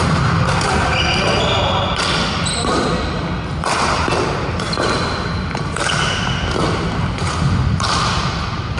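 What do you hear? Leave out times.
Badminton rackets hitting shuttlecocks in several rallies at once.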